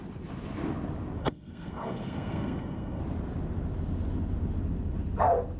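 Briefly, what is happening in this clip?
Fireworks display.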